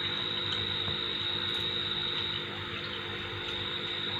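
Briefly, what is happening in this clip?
Aquarium water bubbling and trickling steadily as air bubbles rise through the tank, over a low steady hum and a steady high-pitched tone.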